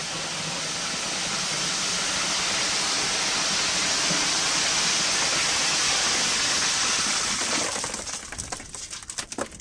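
Crushed ice pouring in a steady rush from a ribbed chute into a plastic cooler, breaking up into scattered clicks and clatters of falling pieces near the end as the flow stops.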